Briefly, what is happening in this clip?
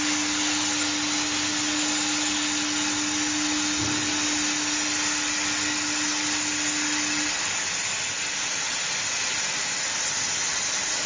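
CNC plasma cutter's torch cutting steel plate: a loud, steady hiss of the plasma arc and its air jet.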